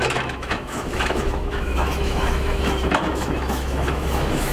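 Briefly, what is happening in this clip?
Shantui ME210LC-1 crawler excavator's diesel engine running under load as it digs, its note swelling and easing with the work.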